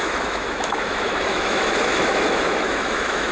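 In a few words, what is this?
ocean waves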